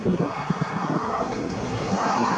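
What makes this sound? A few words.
jet engine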